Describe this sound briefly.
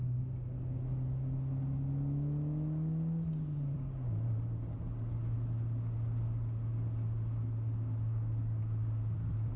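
Honda Civic EG5's D16Z6 1.6-litre SOHC VTEC four-cylinder engine with a Sportex exhaust, running under way.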